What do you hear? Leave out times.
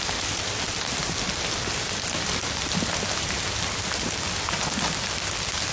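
Light drizzle falling: a faint, steady hiss with scattered ticks of single drops.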